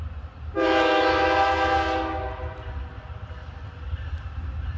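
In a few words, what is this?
train horn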